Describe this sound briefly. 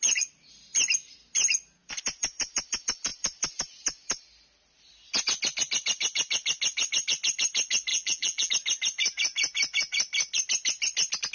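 Lovebird ngekek: a long, fast, high-pitched chattering trill.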